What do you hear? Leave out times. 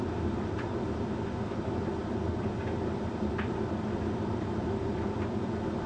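Hoover Link X Care condenser tumble dryer running mid-cycle: a steady hum of the motor and fan with the drum turning. Scattered light clicks come from the load of shirts tumbling.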